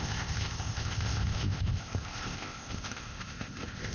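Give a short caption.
Sausages, pork, eggplant and okra sizzling on a wire mesh grill over burning charcoal, with a few sharp crackles and pops and a low rumble underneath.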